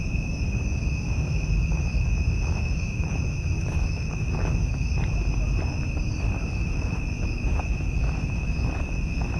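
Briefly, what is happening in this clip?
Night insects, crickets, singing in a steady, unbroken high-pitched chorus.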